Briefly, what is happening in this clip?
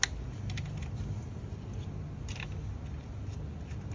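A few sharp small clicks and taps of metal bolts and plastic ignition coils being handled and fitted by hand on a Honda Civic four-cylinder engine.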